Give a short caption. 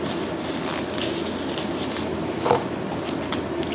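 Close-up eating and packet-handling noises: small wet mouth clicks and crinkles as a plastic ketchup sachet is squeezed and torn open.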